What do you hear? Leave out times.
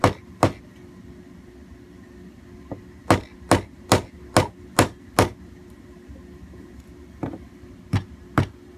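Small brass-headed hammer tapping on metal held in pliers.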